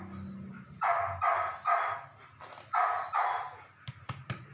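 Belgian Malinois puppy barking in short yaps, three in quick succession and then two more about a second later. A few sharp clicks follow near the end.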